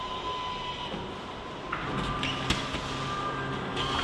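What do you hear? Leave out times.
Food vending machine's delivery mechanism running, motors whirring and whining in stages with a few clicks as it carries a boxed meal to the pickup bay.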